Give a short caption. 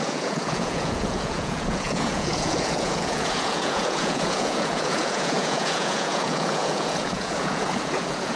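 Sea waves washing and surging.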